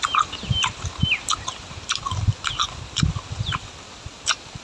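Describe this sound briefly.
Close-up chewing, with wet mouth clicks and smacks coming at irregular moments and soft low thuds of the jaw working.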